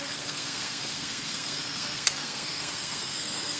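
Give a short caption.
Insects buzzing.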